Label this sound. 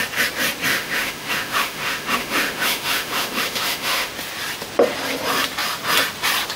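rubbing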